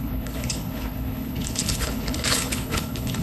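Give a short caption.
Foil wrapper of a trading card pack crinkling and rustling as the cards are pulled out and handled, in short crackling clusters.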